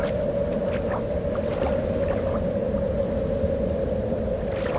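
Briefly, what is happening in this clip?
Ambient soundtrack drone: a steady tone held on one pitch over a low rumble.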